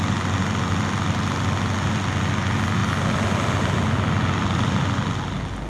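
Hot-air balloon propane burner firing: a loud, steady roar with a low drone underneath, dropping away near the end.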